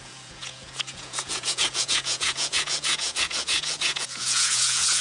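Sandpaper worked by hand over a cured fiberglass-resin patch on a plastic car bumper, levelling the patch with 150 grit: quick rhythmic back-and-forth scratching strokes. They start faint and grow louder, strongest in the last second or so.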